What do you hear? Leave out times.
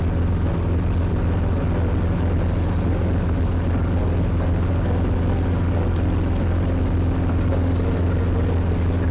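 Zetor 7011 tractor's four-cylinder diesel engine running steadily under way, heard from inside the cab.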